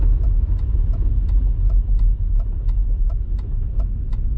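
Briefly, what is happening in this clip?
Car driving on a city street, with steady low road and engine rumble.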